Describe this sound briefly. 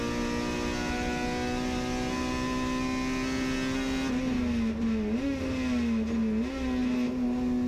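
Honda Civic race car's four-cylinder engine at high revs, heard from inside the cockpit.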